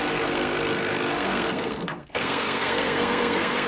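Milwaukee M18 cordless impact wrench hammering as it backs out rusty truck bed bolts from the frame: it runs for about two seconds, stops for a moment, then runs again.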